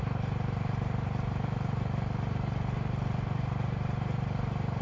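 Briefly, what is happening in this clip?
Honda GB350's air-cooled 348 cc single-cylinder engine and exhaust running at a steady cruise, heard from the rider's seat: an even, low pulsing exhaust note.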